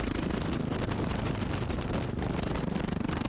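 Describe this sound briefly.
Yamaha XT660X's single-cylinder four-stroke engine heard through its exhaust, running steadily under way.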